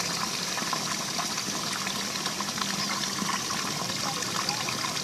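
Water trickling steadily in a small rice-field ditch, a faint even running sound.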